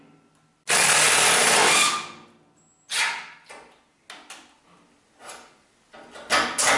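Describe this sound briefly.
Cordless drill-driver running in a series of separate bursts as it drives screws into equipment rack rails.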